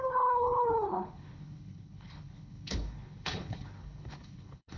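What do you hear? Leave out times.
A person imitating a wolf howl.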